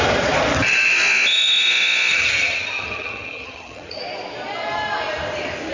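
Gymnasium scoreboard buzzer sounding once, starting sharply about a second in, holding for about a second and a half and then dying away in the hall. Crowd voices before it.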